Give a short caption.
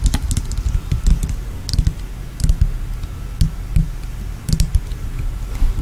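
Fingertips and nails tapping and scratching on a small plastic water bottle close to the microphone: a quick, irregular run of sharp clicks that keeps going, now denser, now sparser.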